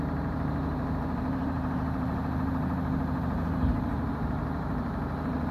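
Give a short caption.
Diesel engine of a Kato SR-250 rough terrain crane idling steadily.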